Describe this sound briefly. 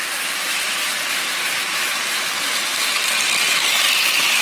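Plarail battery-powered toy trains running on plastic track: the small motor and gearbox whirr and the wheels rattle along the track. The sound swells louder several times as a train passes close by.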